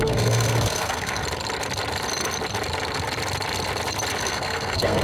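Vetus electric anchor windlass running as it pays out the anchor chain, a steady mechanical whir with the chain rattling over the gypsy.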